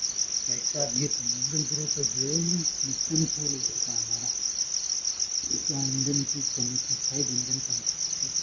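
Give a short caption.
Crickets chirping faintly in a steady, fast high trill.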